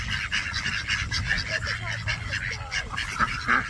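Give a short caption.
A group of domestic ducks quacking and calling steadily.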